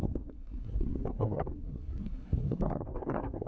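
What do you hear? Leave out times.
Wind buffeting the microphone in a loud, uneven low rumble.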